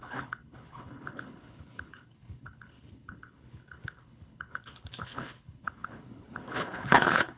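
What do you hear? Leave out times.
Phone being handled: bursts of rustling and rubbing against the microphone.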